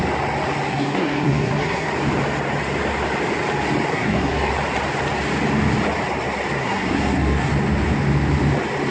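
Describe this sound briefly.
Pilot boat under way in rough water: a steady engine rumble, wind buffeting the microphone in uneven gusts, and spray and waves splashing against the hull.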